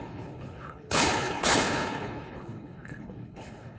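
Two 10 m air pistol shots from the firing line about half a second apart, each a sharp crack that echoes and dies away over about a second in the large shooting hall.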